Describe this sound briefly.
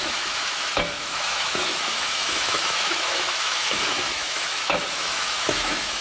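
Sliced pork and garlic sizzling in oil in a wok, with a metal ladle scraping and clicking against the pan as it is stir-fried.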